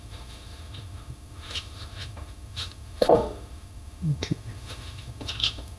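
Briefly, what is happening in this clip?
Shop rag rubbing and wiping around the valve guides of an LS cylinder head: faint scattered rustles and small clicks.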